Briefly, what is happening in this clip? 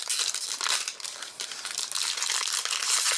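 A Magic: The Gathering booster pack's foil wrapper crinkling and tearing as it is pulled open by hand: a dense run of crackles.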